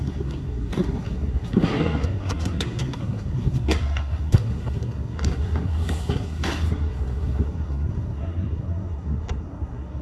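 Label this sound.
footsteps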